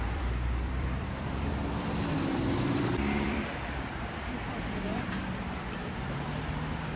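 Road traffic noise: a steady low engine rumble with vehicles going by, loudest about one and a half to three and a half seconds in.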